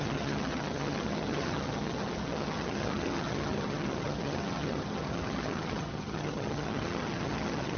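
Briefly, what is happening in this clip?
Radio-controlled model airplane heard from a camera on board.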